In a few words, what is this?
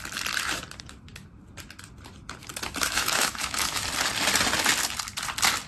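plastic bag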